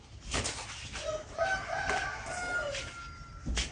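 A rooster crowing once, a single drawn-out call of about two seconds starting a little over a second in. Short swishing noises come just before and after it.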